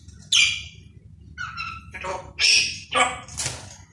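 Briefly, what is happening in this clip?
African grey parrot calling: a few separate short squawks.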